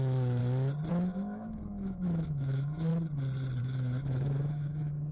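Honda K20 four-cylinder engine in a VW GTI running hard under load. Its pitch holds, climbs about a second in, drops back, then wavers and settles, as the car accelerates and slows.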